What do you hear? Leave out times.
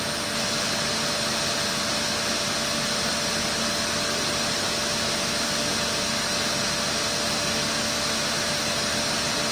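Matsuura H.Plus-630 horizontal machining centre running with its Komet KomTronic facing head turning a part: a steady mechanical hum with a constant whine, unchanging throughout.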